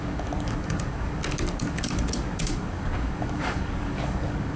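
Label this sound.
computer keyboard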